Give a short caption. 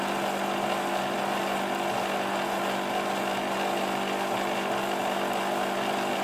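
Electric mixer grinder running steadily at full speed, its motor whining as the blades blend oil, vinegar and seasonings into a homemade mayonnaise spread that is turning creamy.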